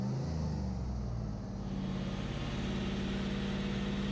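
Car engine idling steadily with the hood open, running cleanly now that its exhaust leak has been repaired. The pitch shifts briefly in the first second, then settles, and more of the engine's clatter comes through from about two seconds in.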